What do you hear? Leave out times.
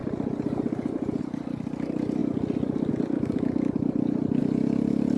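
Engine of a vehicle running as it drives along a road.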